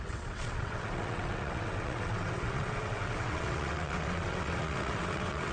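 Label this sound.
motor grader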